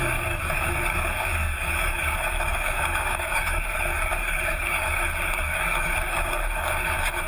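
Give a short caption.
Nissan VQ30 twin-turbo V6 of an off-road buggy heard from on board.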